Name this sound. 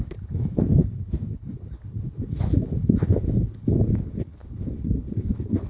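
wind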